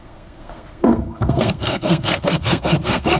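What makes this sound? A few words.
saw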